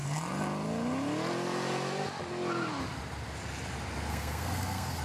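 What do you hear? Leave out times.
Sports car engines: a steady low idle.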